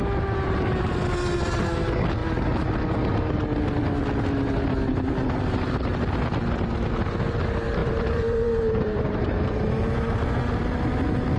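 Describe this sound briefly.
2014 Kawasaki ZX-10R's inline-four engine heard on board at track speed.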